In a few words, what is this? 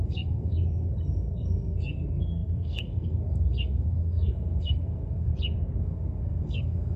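chipmunk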